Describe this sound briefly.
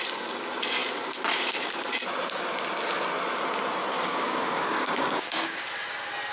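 Coals crackling and clinking in a forge fire over a steady rush.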